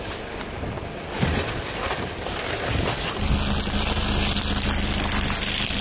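Footsteps crunching through dry fallen leaves. About halfway through, a steady hiss with a low hum sets in suddenly.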